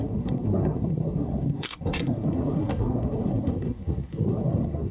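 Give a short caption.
Wind buffeting the action camera's microphone: a loud, unsteady low rumble throughout.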